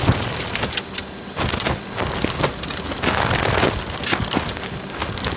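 Small 10mm screws being driven with a hand screwdriver through the LCD circuit board into its plastic cover: scattered clicks and scraping of the driver and parts, with one sharp click about one and a half seconds in.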